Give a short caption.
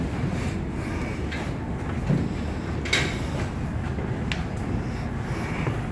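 Steady low rumble of an enclosed steel machinery room, with a few scattered knocks and clicks.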